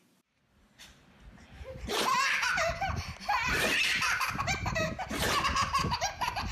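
Baby laughing hard, in repeated bursts of laughter, starting about one and a half seconds in.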